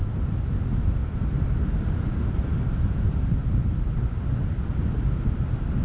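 Wind buffeting the microphone: a steady low rumble with no breaks or distinct events.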